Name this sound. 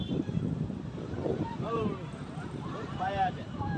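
vehicle horn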